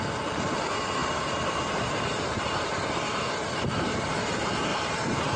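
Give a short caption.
Sur-Ron X electric dirt bike riding over grass: a steady electric-motor whine over a rough rumble of wind and bumpy ground.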